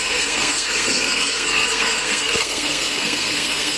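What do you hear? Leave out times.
A JMJP-300 chocolate foil-wrapping machine running: a steady, dense mechanical rattle and hiss from its vibratory bowl feeder, feed conveyor and wrapping head.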